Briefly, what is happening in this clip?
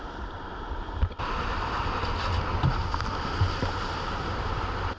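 Whitewater rushing and splashing around a kayak working a river hole, with wind buffeting the microphone.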